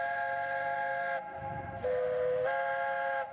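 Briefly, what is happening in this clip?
Steam locomotive whistle sounding a chord of several notes, blown long, long, short, long: the grade-crossing signal. The whistle is on a small 0-6-0 saddle tank engine.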